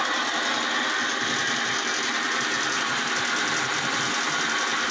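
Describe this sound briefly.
BIRO commercial bandsaw running steadily, its electric motor and blade turning with a constant mechanical hum.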